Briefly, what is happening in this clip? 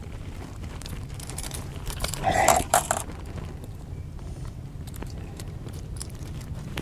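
Metal clicking and jingling of fishing pliers against a lure's treble hooks while a hooked small fish is worked free.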